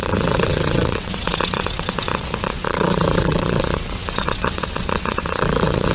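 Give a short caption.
A domestic cat purring steadily.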